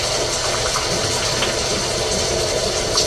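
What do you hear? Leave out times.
Steady rain ambience: an even hiss of falling water sprinkled with many small, scattered drop ticks.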